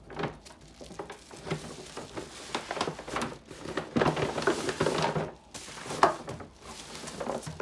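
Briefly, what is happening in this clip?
Bubble wrap around a laptop crinkling and rustling as it is handled and unwrapped by hand, with scattered clicks.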